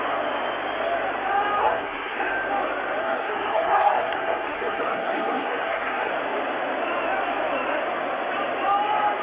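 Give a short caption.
Arena crowd at an ice hockey game: a steady din of many voices with scattered shouts, heard through an old, muffled TV broadcast soundtrack.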